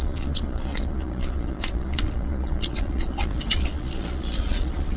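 Close mouth sounds of eating a spoonful of corn soup: scattered small clicks and smacks of chewing and swallowing, over a steady low hum.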